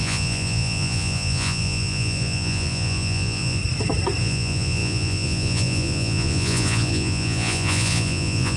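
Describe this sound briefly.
Insects droning steadily on one high pitch over a low rumble, with a few faint clicks.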